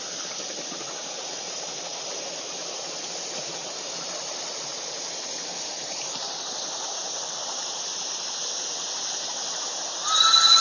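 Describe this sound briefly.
5-inch-gauge live-steam C2 Atlantic model locomotive running with a steady hiss of steam.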